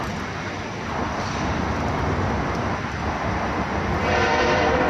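Steady low rumble of street traffic, with a steady pitched hum joining about four seconds in.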